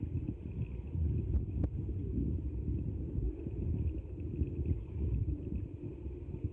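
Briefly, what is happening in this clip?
Underwater noise in a swimming pool, picked up by a submerged camera: a steady low churning rumble with a faint hiss above it and a couple of sharp clicks.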